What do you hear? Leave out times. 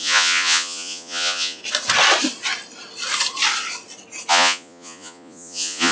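Thin foam packing sheet rustling and crinkling in irregular bursts as it is pulled off a PC case's motherboard tray.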